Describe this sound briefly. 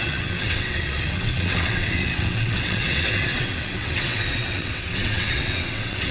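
Double-stack intermodal container freight train passing at close range.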